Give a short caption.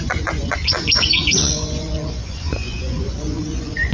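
Wild birds chirping.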